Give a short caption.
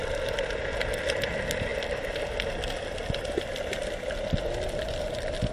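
Underwater ambience picked up by a submerged action camera: a steady muffled wash of water with a few faint sharp clicks.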